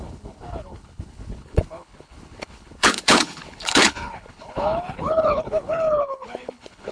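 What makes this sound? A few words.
shotgun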